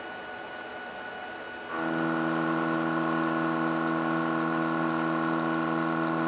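Metal lathe spindle running, then about two seconds in the carbide-insert tool starts an interrupted turning cut on square steel stock in a four-jaw chuck. The result is a loud, steady, buzzing chopping noise as the four corners strike the top of the tool on every revolution.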